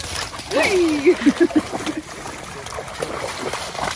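Vizsla dogs splashing through shallow river water as they wade and swim. About a second in, a voice briefly calls out over the splashing, falling in pitch and breaking into a few short sounds.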